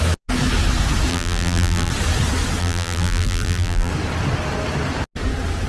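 Steady outdoor city-street noise picked up by a handheld camera's microphone, a rumbling hiss with no clear single source, cut to silence for an instant twice: about half a second in and near the end.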